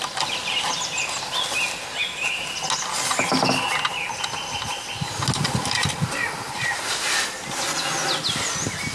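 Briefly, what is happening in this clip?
Songbirds chirping faintly over a quiet rural background.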